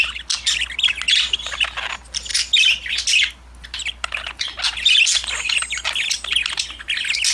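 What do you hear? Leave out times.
Budgerigars chirping and chattering in quick clusters of short, high calls, one burst after another.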